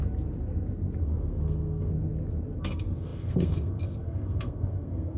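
Metal spoon scraping and clinking against a ceramic bowl and plate while sambal is spooned out, with a few sharp clinks, the loudest just past three seconds in.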